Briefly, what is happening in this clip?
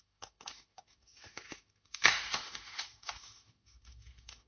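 Damaged display of an Oppo F1 smartphone being forced off its frame: adhesive and panel tearing and crackling in irregular bursts.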